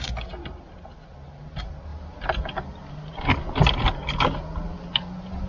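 Plastic wiring-harness connectors and loose cables clicking and rattling as they are handled, with scattered light clicks that are busiest a little past halfway.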